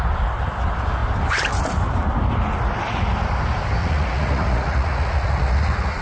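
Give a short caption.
Wind buffeting the microphone: a steady low rumble with a hissing haze.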